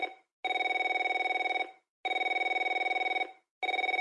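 Mobile phone ringing with a fast trilling ring tone, in rings of just over a second separated by short gaps: the end of one ring, two full rings, and a fourth starting near the end.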